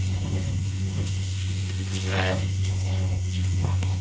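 A mother dog licking and chewing food from a hand, heard as faint scattered clicks over a steady low hum. A brief, louder noisy sound comes about halfway through.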